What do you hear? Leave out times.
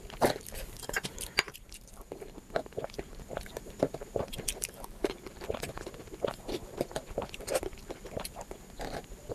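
Close-up eating sounds: a metal spoon scooping a soft yellow pudding-like dessert from clay bowls, with wet chewing and mouth clicks at an irregular pace.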